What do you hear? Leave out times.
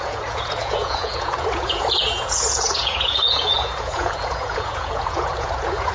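Hummingbirds chittering.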